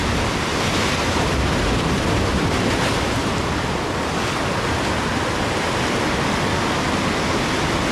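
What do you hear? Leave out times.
Ocean surf breaking and washing over shoreline rocks: a continuous rush of churning water that swells several times as waves break.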